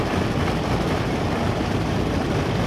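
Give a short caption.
Douglas AD-1 Skyraider's Wright R-3350 radial engine starting.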